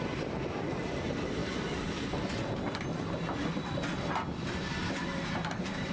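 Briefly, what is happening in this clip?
A Changchun tram passing close by: steady running noise of its wheels on the rails.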